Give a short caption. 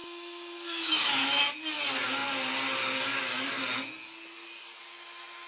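Electric angle grinder grinding the steel of a car's floor pan in several long passes, its motor pitch dropping under load and rising in the short gaps between them.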